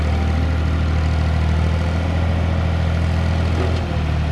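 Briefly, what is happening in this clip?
Ford 445 tractor's 3.0-litre three-cylinder diesel engine running steadily at idle.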